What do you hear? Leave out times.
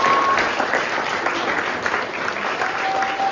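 Audience applauding: dense, steady clapping from many hands for a cast's curtain call.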